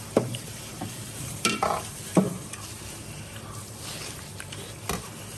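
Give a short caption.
Eating noises from braised cow hooves pulled apart in plastic-gloved hands and chewed: a sticky, crackly squelching with several short, sharp wet smacks spread through.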